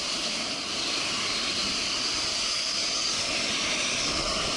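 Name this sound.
water slide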